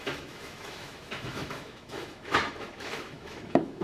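Cavalier King Charles Spaniel puppy tussling with a big plush toy against a cardboard box: irregular scuffs and knocks, the two sharpest a little past halfway and near the end.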